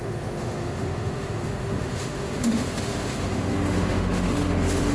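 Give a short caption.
Steady machine hum, as from the aquarium air pumps and filters.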